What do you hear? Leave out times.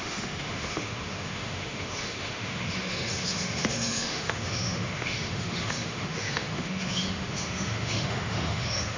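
Corded electric pet clipper running steadily as it shaves a Pomeranian's coat.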